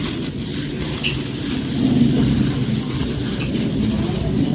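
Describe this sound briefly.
Plastic-gloved hands mixing a dry flour coating in a large metal tray: a steady soft rustle and scrape of flour being turned over against the tray.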